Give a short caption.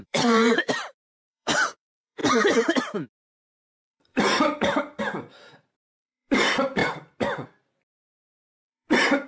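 A person coughing in repeated short fits of two to four coughs each, about ten fits in all.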